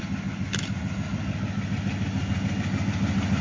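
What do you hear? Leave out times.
WDM3D ALCO diesel locomotive approaching, its 16-cylinder engine's low drone growing steadily louder.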